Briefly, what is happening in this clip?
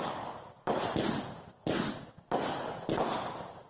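Consumer fireworks going off in quick succession.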